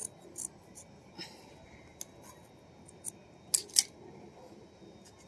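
Scissors snipping through a cotton T-shirt, a string of short separate snips with the loudest pair about three and a half seconds in. The scissors are not very sharp, by the user's own account.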